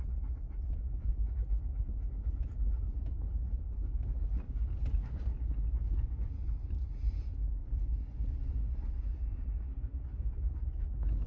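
Low, continuous rumble of a car driving slowly over a bumpy, snowy dirt road, heard inside the cabin, with small rattles and a dog panting close by.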